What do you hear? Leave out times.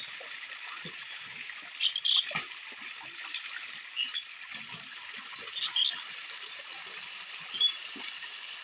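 Pond water splashing and sloshing as a fishing net is hauled through it: irregular splashes over a steady hiss.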